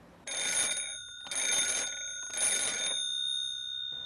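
Old-style telephone bell ringing in three short bursts, its metallic bell tones hanging on briefly after the last ring.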